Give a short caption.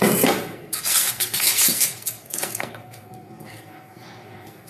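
Cardboard box and white foam packing handled as a replacement UPS battery is pulled out.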